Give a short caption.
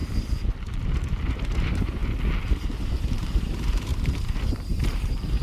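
Mountain bike descending a rocky dirt singletrack, its tyres crunching and the bike rattling over bumps, under loud wind rumble on the camera's microphone.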